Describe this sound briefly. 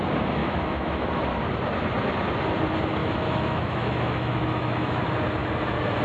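Freight train rolling past: the steady, loud rumble and rattle of boxcars, covered hoppers and tank cars on the rails.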